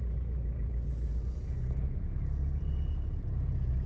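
Steady low rumble of engine and road noise inside a moving vehicle's cabin. There is a short swell of hiss about a second in and a brief high tone about three seconds in.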